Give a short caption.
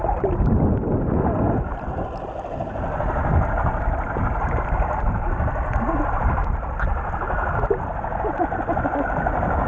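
Muffled rushing and gurgling of water recorded underwater through a camera's waterproof housing.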